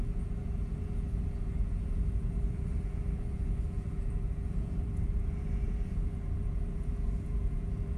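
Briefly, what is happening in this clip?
Steady low rumble of machinery with a constant hum.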